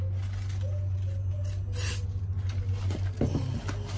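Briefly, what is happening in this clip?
Aerosol spray-paint can hissing in short, repeated bursts, with newspaper rustling as the pot is held and turned in the hand.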